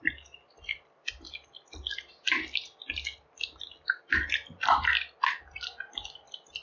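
A bare hand squishing raw boneless chicken pieces through a thick curd and spice marinade in a bowl: irregular wet squelches and clicks, loudest about four to five seconds in.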